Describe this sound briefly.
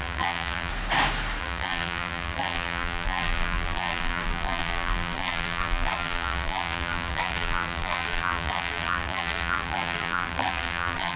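Exhaust beats of Baldwin-built NSW 59 class steam locomotive 5910 working a train.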